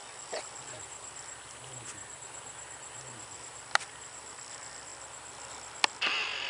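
Insects trilling in a steady, fast high chirp, with two sharp clicks about three and a half and five and a half seconds in; just after the second click a louder, steady insect buzz starts and holds.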